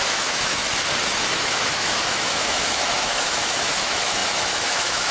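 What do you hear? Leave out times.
Hypertherm MaxPro200 plasma torch cutting 25 mm Hardox steel plate at 200 amps.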